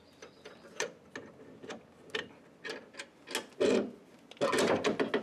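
Irregular metallic clicks and clinks of steering hardware handled by hand: a bolt, misalignment spacer and the clamped heim-joint end of a drag link knocking together as they are fitted to the pitman arm. A quick flurry of clinks comes about four and a half seconds in.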